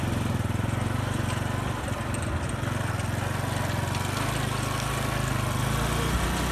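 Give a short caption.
Small motorcycle engine of a sidecar tricycle running steadily under way on a dirt track.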